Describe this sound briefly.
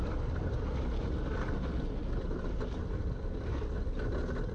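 Steady rushing noise of wind on the microphone and tyres rolling on asphalt from an unpowered gravity race car coasting downhill at speed.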